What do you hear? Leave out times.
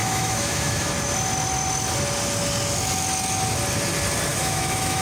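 CC203 diesel-electric locomotive hauling loaded tank wagons at a crawl, its engine rumbling steadily as it approaches under a trackwork speed restriction.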